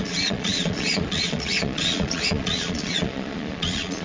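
Hand-pumped vacuum oil extractor squeaking with each plunger stroke, about three strokes a second with a short pause near the end. The pump is drawing black used engine oil out of a Yanmar 2GM diesel through the dipstick tube.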